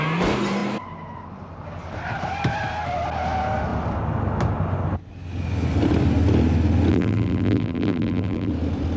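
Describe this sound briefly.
Car tyres squealing again and again as the car is thrown through tight bends, over an engine revving hard and changing gear.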